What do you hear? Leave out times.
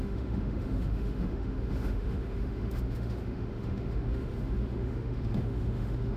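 A car's engine and tyre noise heard from inside the cabin while driving at a steady speed: a constant low rumble with a steady hum.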